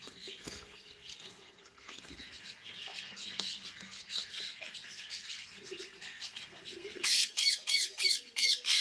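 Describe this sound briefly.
Ringneck parakeet chicks in a nest box calling.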